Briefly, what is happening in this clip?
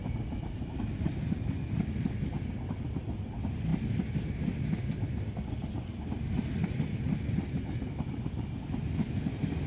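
Passenger train rolling past, its wheels running on the rails.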